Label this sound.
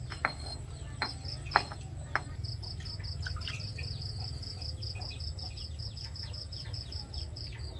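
mortar and pestle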